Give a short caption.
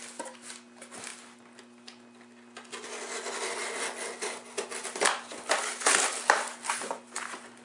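Cardboard packing box being opened and unpacked by hand: a utility knife cutting through the tape, flaps folded back and a boxed instrument case scraped and lifted out, with many short knocks and clicks and two longer stretches of cardboard scraping and rustling.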